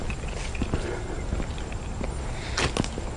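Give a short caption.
Footsteps walking through grass on a path, with rustling and small irregular crunches and clicks.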